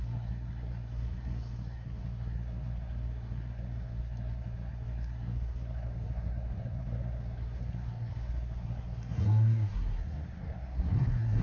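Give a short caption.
Brabus 800 Mercedes-AMG GLS 63's 4.0-litre twin-turbocharged V8 idling steadily.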